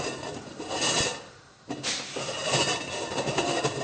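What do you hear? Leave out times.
Stainless steel lid of an Amway wok turned by its knob on the pan's rim, metal rubbing on metal in about four rasping swishes.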